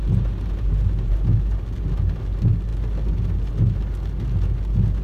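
Heavy rain on a car, heard from inside the cabin, over a steady low rumble. Low thumps come about once a second as the windshield wipers sweep.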